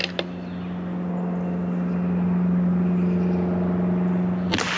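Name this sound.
rifle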